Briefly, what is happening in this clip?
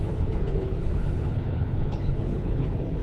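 MAN A21 Lion's City NL323 city bus running under way.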